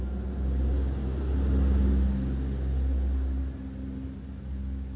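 Low rumble of a passing vehicle, swelling to its loudest about one and a half seconds in and fading away.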